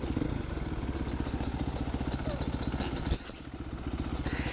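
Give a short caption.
Two-stroke dirt bike engines.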